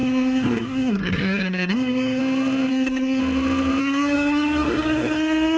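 Nitro engine of a Red Cat Racing Shockwave RC buggy running under throttle, heard up close from on board. Its note rises as the throttle opens, dips briefly about a second in, then climbs steadily as the buggy accelerates and falls away as the throttle is released at the end.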